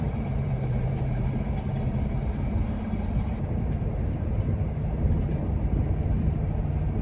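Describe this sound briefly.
Military truck under way, its engine running steadily over road noise, the engine note stepping up in pitch several times.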